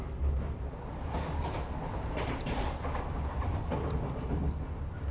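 Double-deck RER D commuter train running, heard from inside the upper-deck cabin: a steady low rumble of wheels on track, with a few brief louder clacks about halfway through.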